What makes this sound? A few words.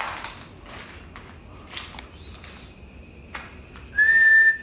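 whistle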